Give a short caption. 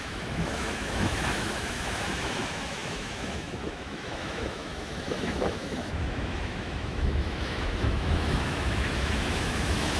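Storm surf breaking against a seafront embankment in heavy swells, the rush of water rising and falling, with strong wind buffeting the microphone.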